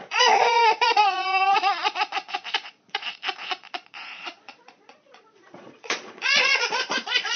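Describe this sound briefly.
A baby laughing hard in four bouts, each a run of quick pitched pulses, with short quiet pauses between.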